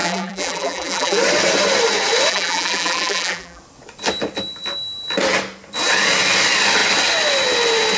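Cordless drill-driver backing out the carburetor mounting screws on a two-stroke leaf blower, so the carburetor can come off to be checked for a clog. It makes two runs of about three seconds each, the first starting about half a second in and the second about six seconds in, with a few short trigger blips and clicks between them. The motor's pitch sweeps up and down during each run.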